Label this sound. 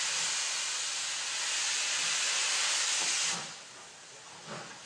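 steam locomotive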